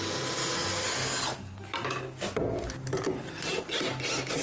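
Budget Longyun cordless drill-driver driving a screw into a wooden floorboard: the motor runs steadily for about two seconds, then stops and goes on in short bursts with clicks as the screw is driven home.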